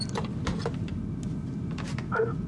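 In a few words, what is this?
telephone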